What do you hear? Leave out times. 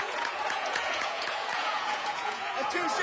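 Game play on a hardwood basketball court.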